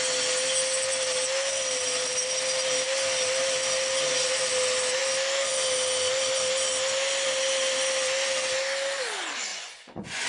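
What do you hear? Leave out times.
Angle grinder running with a steady whine as its disc cuts a bar of hardened high-speed steel.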